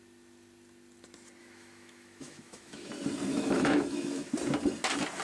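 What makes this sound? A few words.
paper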